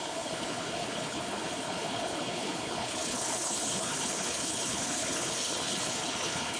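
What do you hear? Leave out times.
Belt grinder starting up and running with a steady motor hum.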